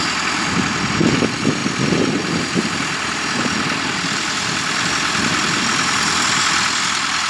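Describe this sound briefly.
Tractor engines running as tractors work a hayfield with a rake and a baler.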